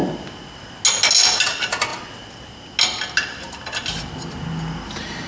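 Metal clinking and clattering as a new brake rotor is handled on the wheel hub and a nut is threaded onto a wheel stud to hold it. There are two louder bursts of clatter, about a second in and about three seconds in, with lighter ticks after each.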